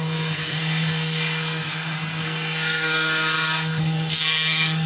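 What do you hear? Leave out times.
Tormach 440 CNC mill spindle running steadily while a ball end mill cuts aluminum.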